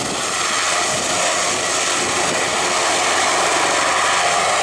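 Large military transport helicopter flying low, its rotor and turbine noise steady and even.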